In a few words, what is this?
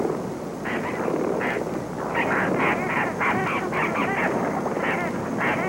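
duck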